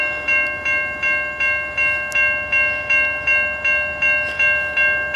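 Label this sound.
crossing bell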